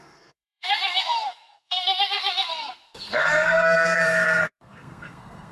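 Sheep bleating: two short, quavering bleats, then a longer, deeper bleat that cuts off about four and a half seconds in.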